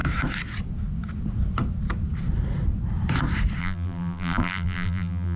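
Knife cutting raw potatoes into strips for French fries, a sharp knock at each cut, about one every second or so, with lighter taps between.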